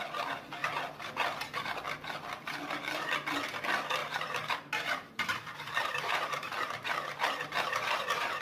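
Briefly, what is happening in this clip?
Wire whisk beating eggs and sugar in a glazed earthenware bowl: a rapid, steady run of clicking and scraping as the wires strike and drag against the bowl.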